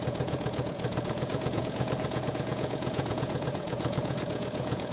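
Domestic sewing machine stitching at a steady fast speed for free-motion quilting, its needle and spring-loaded free-motion foot making a rapid, even run of strokes.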